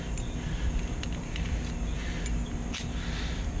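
Small metallic clicks from a brass profile lock cylinder and its key being handled, with one sharper click about three seconds in, over a steady low rumble.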